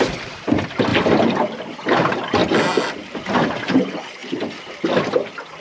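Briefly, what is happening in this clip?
Water slapping and sloshing irregularly against the hull of a small aluminium boat drifting at sea.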